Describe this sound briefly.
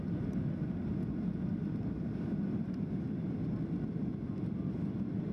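Steady cabin noise inside a Boeing 737-700 in flight with its flaps extended: the rush of airflow and the drone of its CFM56 engines. Faint whining tones come and go over it.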